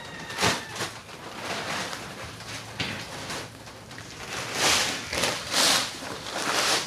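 Footsteps crunching on dry ground and grit, with a few heavier steps between about five and seven seconds in.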